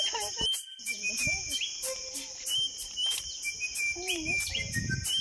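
Insects droning steadily at a high pitch, pulsing about three times a second, with short whistled bird calls over them. A brief low noise swells about four and a half seconds in.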